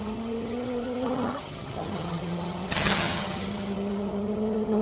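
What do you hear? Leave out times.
Audi Ur Quattro's turbocharged five-cylinder engine at full throttle, pulling up through the gears as it accelerates away.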